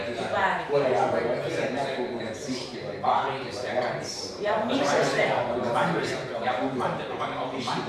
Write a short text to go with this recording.
indoor atmo in another famous hungarian cafe -steps, loud speeches and sounds from the kitchen, international city scapes and social ambiences